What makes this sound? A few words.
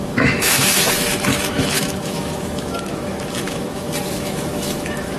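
plastic bag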